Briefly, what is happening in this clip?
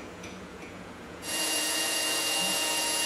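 A few light clicks as a small brass part is set down on a brick.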